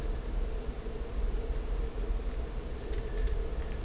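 Steady low hum and hiss of a recording room, with a few faint clicks in the last second.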